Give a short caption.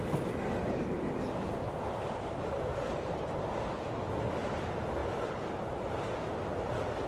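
Electric freight locomotive and a long train of log-loaded wagons approaching and passing close by at speed.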